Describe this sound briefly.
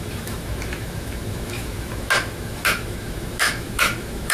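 Crosman C11 CO2 airsoft pistol being handled while its CO2 cartridge is fitted and secured in the grip: irregular sharp clicks and knocks in clusters, with quiet gaps between them.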